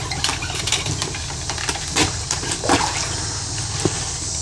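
A few short splashes and slaps of water as a hooked sheepshead swirls at the surface beside a kayak, over a steady low background noise.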